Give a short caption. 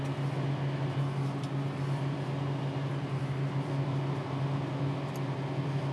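Steady low mechanical hum, with a few faint small clicks as a plastic head comb is fitted onto a hard drive's head stack.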